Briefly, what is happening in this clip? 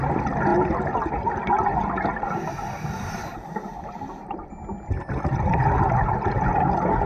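Scuba diver breathing through a regulator underwater.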